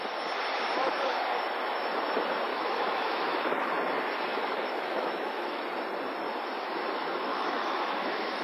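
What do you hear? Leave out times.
Jet airliner's engines at takeoff power as it climbs away after lift-off: a steady rushing noise that swells and eases slowly.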